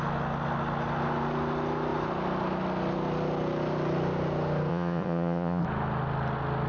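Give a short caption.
Ford Capri racing replica's 302 small-block Ford V8, on Holley carburettors and straight-through exhausts, accelerating hard through the gears.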